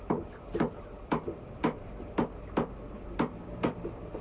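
Butcher's cleaver chopping chicken on a chopping block: eight sharp strikes in an even rhythm, about two a second.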